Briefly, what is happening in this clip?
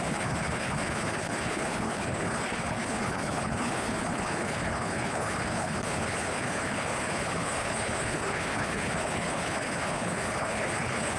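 Steady outdoor background noise.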